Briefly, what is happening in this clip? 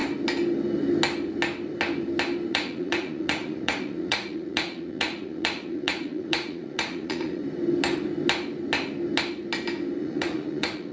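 Hand hammer forging a glowing-hot steel rod on an anvil.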